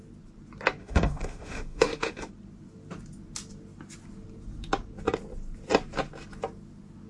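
Scattered light clicks and taps of small screws and a precision screwdriver being handled and set down on a hard work surface, one slightly louder knock about a second in.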